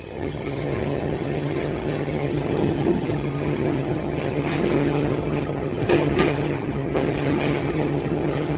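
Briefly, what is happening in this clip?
Train running at speed across a river bridge, heard from its open doorway: a steady rumble with irregular sharp clacks of wheels over rail joints.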